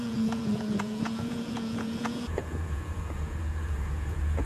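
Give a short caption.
2021 Ford Bronco's engine running at a steady pitch while its tyres crawl over loose rock, with frequent sharp clicks and crunches.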